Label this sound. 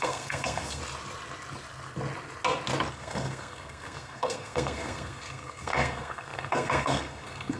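stirring pot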